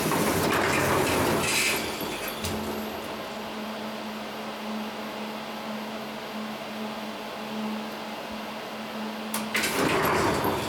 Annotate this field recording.
elevator door broken down. they wouldn't close full and the elevator couldn't move. sliding back and forth in an irregular manner.